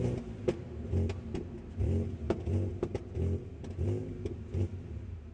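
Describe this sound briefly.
Opel Signum's 3.2-litre V6 engine and exhaust in several spliced takes.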